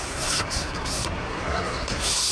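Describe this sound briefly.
Carbon fishing pole being shipped back, its sections rubbing and scraping as they slide through the hands.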